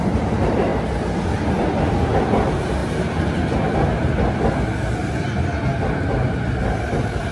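A JR Saikyo Line electric commuter train (E233 series) pulling into the station platform and running close alongside it, a loud, steady rumble of wheels and motors.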